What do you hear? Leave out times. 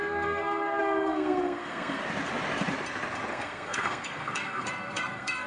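Freight train's locomotive horn sounding one long chord.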